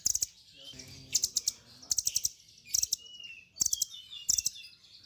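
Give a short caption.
Blue nuthatch calling: rapid runs of short, sharp chirps and ticks in dense bursts.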